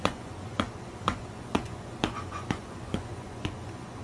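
Finger snaps in a steady rhythm, about two a second, over a low steady hum.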